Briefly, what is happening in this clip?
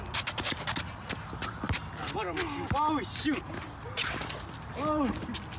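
A basketball bouncing on a concrete court, with players' feet shuffling and scuffing; the bounces are sharp and irregular.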